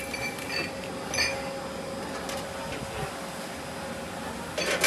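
Food-stall background in a busy hawker centre: a steady machine hum with a few light clinks of porcelain bowls, and a short, louder clatter near the end.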